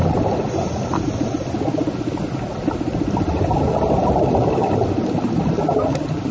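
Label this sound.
underwater bubbles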